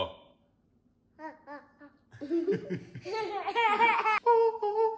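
A toddler girl laughing and giggling in long peals, with a few held high notes of her voice near the end. Right at the start a man sings three short, loud notes.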